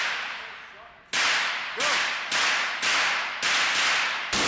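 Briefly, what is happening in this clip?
Shotgun fired in a rapid string of about twenty shots, some in quick clusters. Each blast rings on and decays in the reverberant indoor range.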